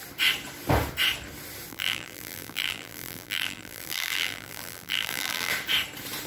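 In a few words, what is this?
air pump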